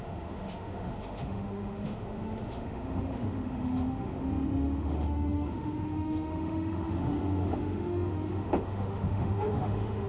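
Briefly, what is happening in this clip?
JR West 201 series electric train accelerating, its traction motors and gears whining in several tones that climb steadily in pitch as it gathers speed, over a low running rumble. Sharp clicks from the wheels on the rails come through now and then, and the sound grows louder throughout.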